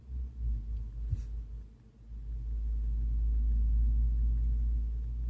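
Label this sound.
background rumble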